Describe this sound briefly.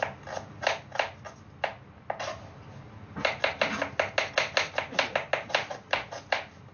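Kitchen knife slicing red onions on a plastic cutting board.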